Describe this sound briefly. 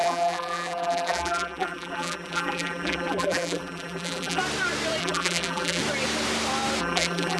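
Jungle Cruise passengers chorus a drawn-out "ooh" at the skipper's prompt.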